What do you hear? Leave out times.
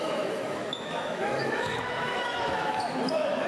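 Basketball game sounds in an echoing gym: voices of players and spectators calling out over one another.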